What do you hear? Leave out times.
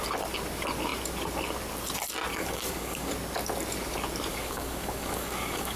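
Biting and chewing a slice of pizza.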